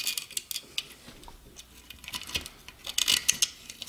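Small metal bolts clicking and clinking against a thin aluminium case lid and a plastic fan frame as they are fitted, in a cluster of sharp clicks at the start and another about three seconds in.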